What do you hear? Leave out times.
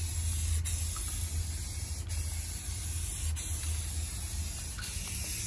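Rust-Oleum aerosol spray paint can hissing steadily as purple paint is sprayed onto a car door panel.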